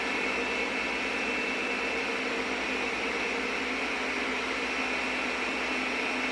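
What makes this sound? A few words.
blender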